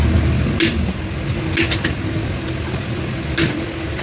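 Kitchen knife peeling an unripe green mango held in the hand: four sharp clicks of the blade, about a second apart.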